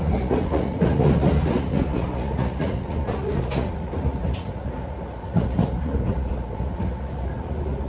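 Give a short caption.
Passenger train running, heard from inside the carriage: a steady rumble of wheels on rail with clickety-clack over the rail joints and occasional sharp knocks.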